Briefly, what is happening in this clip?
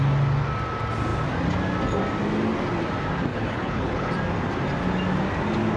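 Heavy earthmoving machinery working: a Caterpillar 385C hydraulic excavator's diesel engine and hydraulics under load alongside a Caterpillar 773E off-highway dump truck.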